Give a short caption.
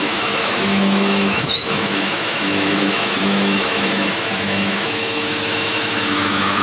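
Sebo Automatic X7 upright vacuum cleaner running steadily as it is pushed over rugs, its motor drone holding a high whine.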